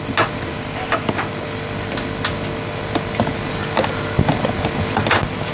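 Scattered, irregular light clicks and taps, a dozen or so, over a faint steady hum.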